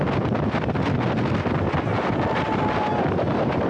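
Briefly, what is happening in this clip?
Steady wind noise buffeting a camera microphone on a track bicycle racing at speed around a velodrome.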